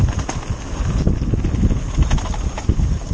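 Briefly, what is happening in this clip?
Downhill mountain bike riding a rough dirt trail at speed: a constant rumble of tyres and wind, broken by frequent rattling knocks as the bike hits bumps.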